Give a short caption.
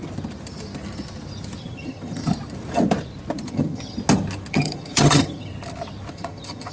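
Plastic trim-removal tool prying at the shift-lever trim panel of a 2011 Toyota RAV4's centre console: scattered light plastic clicks and taps.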